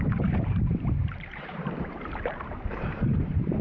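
Choppy lake water lapping and splashing around a camera at the water's surface, with wind buffeting the microphone; the low sloshing swells up near the start and again near the end.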